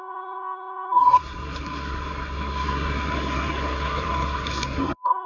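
Two censor bleeps, each a steady 1 kHz tone lasting about a second, masking swear words; between them a low rumble runs for about four seconds.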